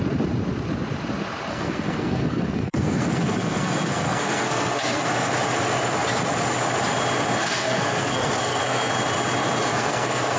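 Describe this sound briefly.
Fire trucks' diesel engines running steadily at a fire scene, a continuous rumble.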